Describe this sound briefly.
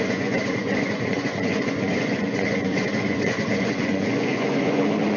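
A car engine running steadily, with a steady high-pitched whine above it.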